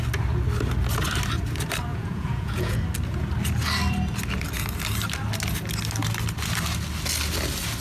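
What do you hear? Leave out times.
A plastic bag crinkling and rustling as it is handled, with many irregular sharp crackles over a steady low hum.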